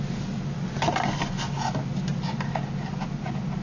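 Paper box being handled on a table: a few faint light ticks and scrapes of paper about a second in, then scattered small ticks, over a steady low hum.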